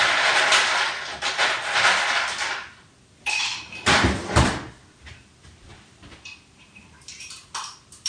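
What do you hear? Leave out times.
Household noises in the background.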